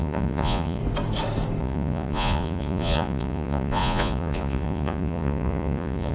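Diagonal cutting pliers scraping and nicking the PVC insulation off the green-yellow and blue wire cores: a few faint, short, scratchy strokes, the clearest about halfway through, over a low steady hum.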